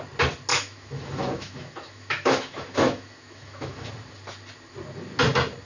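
Several sharp knocks and clatters of kitchen handling, about six in all, the loudest two about two and two and a half seconds in, with another pair near the end.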